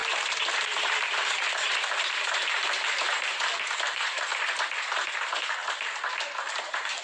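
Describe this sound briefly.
Audience applauding.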